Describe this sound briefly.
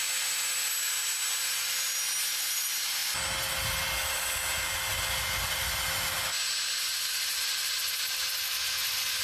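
Power tool spinning a 60-grit sandpaper disc against rusty steel, a steady abrasive hiss with a steady motor tone underneath. The sanding gets heavier.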